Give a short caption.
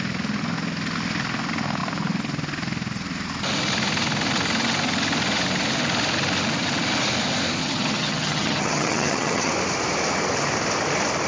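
CH-53E Super Stallion heavy-lift helicopter's rotor and three turbine engines running loud and steady as it comes in low to land.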